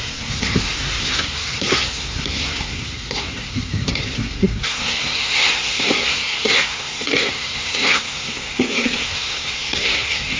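Diced beef heart sizzling in a wok with a steady hiss, while a metal spatula stirs it and scrapes against the pan about twice a second.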